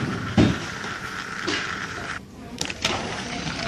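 Battery-powered toy train running on plastic track: a steady high motor whirr and gear rattle, with several sharp clicks as it runs over track joints and points. The whirr drops briefly a little past halfway.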